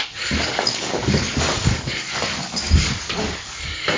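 Soft, irregular thumps and scuffles of a cat's paws on a laminate floor as it pounces on and runs after a tinsel toy, the loudest thump about three seconds in.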